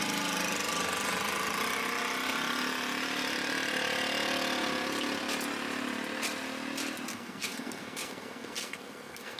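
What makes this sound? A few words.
traffic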